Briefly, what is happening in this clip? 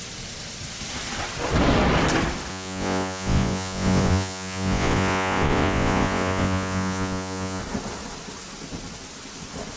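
Thunderstorm: rain falling steadily throughout, with three rolls of thunder.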